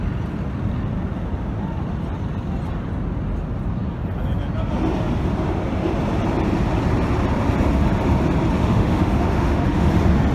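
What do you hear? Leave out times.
Busy city street ambience: traffic and the chatter of passing pedestrians.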